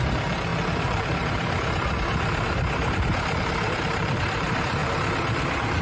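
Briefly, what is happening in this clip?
A heavy vehicle's engine running steadily, typical of a truck pulling or carrying a parade float, under a steady wash of street noise.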